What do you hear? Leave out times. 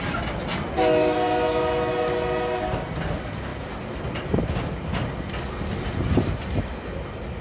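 Container wagons of a freight train rolling past close by, a steady rumble with the clickety-clack and occasional clunks of wheels over rail joints.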